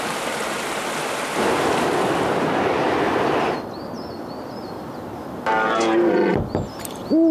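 Waterfall rushing, a steady noise of falling water, for about four seconds. Then a quieter open-air background with faint, high, repeated chirps. Near the end come two short pitched animal-like calls, the second a steady two-tone note.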